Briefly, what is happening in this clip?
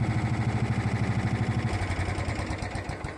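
Kohler Command 12.5 HP single-cylinder engine on a John Deere LA105 lawn tractor running steadily.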